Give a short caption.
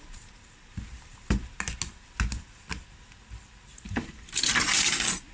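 Irregular clicks, knocks and light clatter as screen-press clamps are taken off a tablet and set down on a silicone mat.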